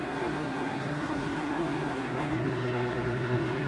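Cincinnati Autoshape CNC press brake running idle: a loud, steady motor-and-pump hum, with a lower tone that cuts in and out every half second or so.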